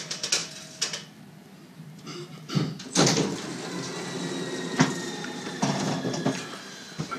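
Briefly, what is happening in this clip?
Mechanical clicks and knocks inside a regional train carriage standing at a station, with the train's steady low hum underneath.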